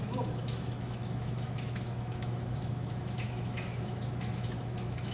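Wet hands patting and slapping water-moistened masa dough flat into a pupusa, a quick irregular run of soft wet pats, over a steady low hum.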